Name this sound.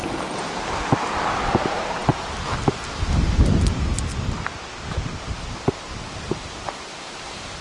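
wind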